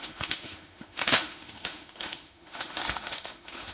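Hands opening a cardboard mailer and handling the plastic-wrapped item inside: irregular crackles, scrapes and crinkles of cardboard and plastic, with a sharp crack right at the start and another about a second in.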